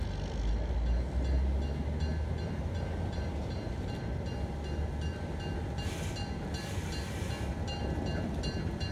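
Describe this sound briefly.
Alco RS1 diesel switcher's engine running with a low rumble that grows louder as it approaches with a string of hopper cars.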